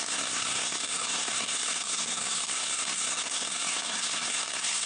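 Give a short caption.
KUKA robot's MIG welding arc on steel truss tubing, a steady crackling buzz in two weld runs.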